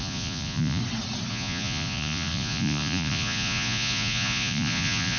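Plantain slices frying in hot oil in a skillet, a steady sizzle as more slices are laid into the pan.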